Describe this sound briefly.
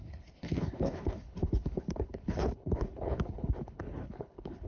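Irregular knocks, taps and scrapes of a phone being handled and set down on asphalt, mixed with footsteps.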